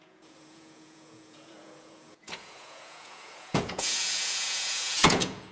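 Automated steering-rack test bench handling gear at work: a faint steady motor hum with one steady tone, then a click and a knock. About three and a half seconds in comes a loud high hiss lasting about a second and a half, cut off by a sharp clack.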